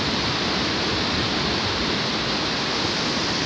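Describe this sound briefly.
Steady rain falling on rooftops and streets, a dense, even hiss.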